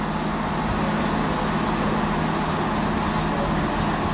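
Class 170 Turbostar diesel multiple unit's underfloor diesel engines running steadily at a station platform, a constant low hum.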